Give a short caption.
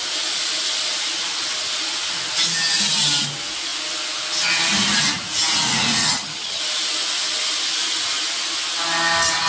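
Handheld grinder cutting the sheet-steel body panel around the taillight opening of an old Chevrolet panel truck, running in repeated bursts with short pauses.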